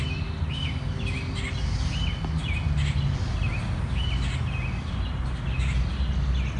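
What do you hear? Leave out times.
Songbirds chirping and calling in a steady chorus.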